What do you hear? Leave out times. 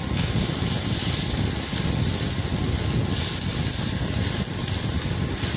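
Potato chips frying in oil with sliced onion and garlic in a flat pan, sizzling steadily, with the occasional light scrape of a spatula turning them.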